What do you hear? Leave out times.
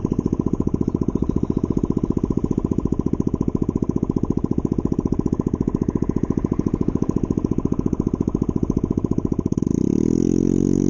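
Honda Ruckus scooter's 49cc single-cylinder four-stroke engine idling steadily at a stop.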